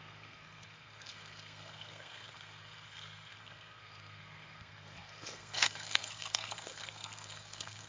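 Water trickling and splashing as it is poured out of a clay pot fish trap onto the ground. The pouring gets suddenly louder about five and a half seconds in, with a patter of small splashes after it.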